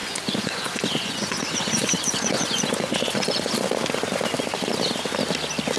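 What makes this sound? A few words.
horse hooves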